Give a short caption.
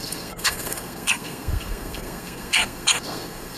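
Short, sharp bird calls, six of them and mostly in pairs, over a faint steady hiss.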